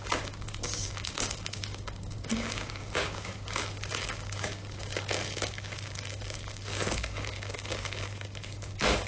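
The protective plastic film on a diamond-painting canvas crinkling and crackling as the canvas is handled, in irregular crackles with one sharper crack near the end.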